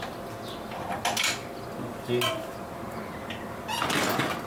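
A few sharp metallic clinks, the loudest just under one and a half seconds in, then a short rattle near the end, as a bicycle and its child trailer are handled and fitted.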